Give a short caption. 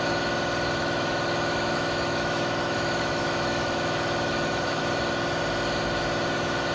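Random-orbital sander with a 3000-grit Trizact disc running steadily, wet-sanding oxidized single-stage lacquer off a car's paint.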